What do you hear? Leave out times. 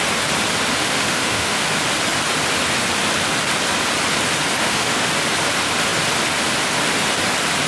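Steady rain, an even hiss of falling water, strongest in the upper range.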